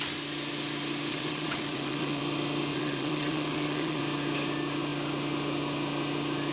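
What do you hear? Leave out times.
Large thermoforming press running in its cycle: a steady motor hum with two constant low tones.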